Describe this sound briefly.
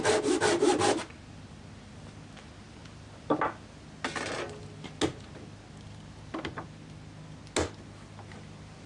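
Woodworking on a plywood box: short bursts of a cordless drill driving screws.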